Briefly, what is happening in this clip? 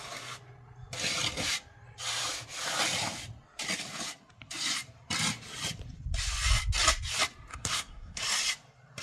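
Rough scraping strokes in irregular quick succession, with short pauses between runs.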